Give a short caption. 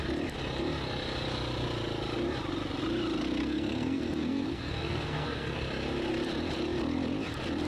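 2017 KTM 350 EXC-F's single-cylinder four-stroke engine running as the dirt bike is ridden.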